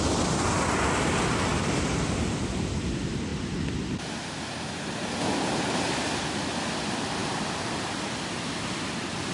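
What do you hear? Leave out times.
Ocean surf: big waves breaking and white water rushing up the beach in a steady wash.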